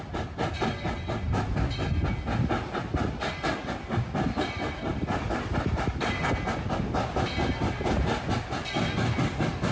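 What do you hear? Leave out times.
Tweetsie Railroad's narrow-gauge steam locomotive No. 12 working toward the listener, its exhaust chuffing in a quick, even beat.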